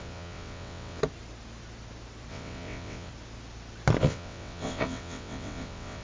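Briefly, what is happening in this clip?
Bamboo chasen whisking matcha in a ceramic tea bowl.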